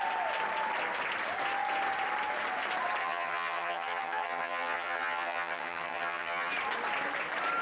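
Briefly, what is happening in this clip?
A theatre audience applauding steadily, with scattered voices whooping and cheering over the clapping at the close of the ballet.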